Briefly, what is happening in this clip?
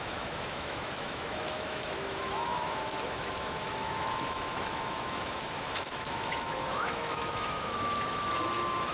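Steady rain falling on a wet wooden boardwalk.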